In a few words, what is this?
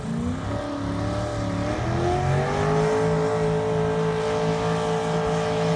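tractor engine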